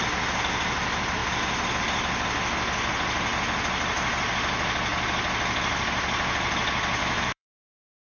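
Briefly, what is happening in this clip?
Peterbilt 389's Cat 6NZ diesel engine idling steadily while the truck's air system builds pressure.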